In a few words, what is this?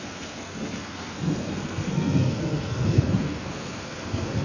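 thunderstorm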